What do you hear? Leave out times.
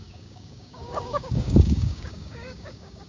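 Backyard gamefowl chickens clucking.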